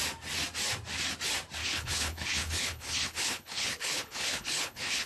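Hand saw cutting through a kakawate (Gliricidia) log for firewood, a steady back-and-forth rasp of about three strokes a second.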